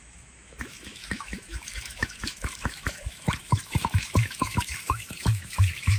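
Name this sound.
water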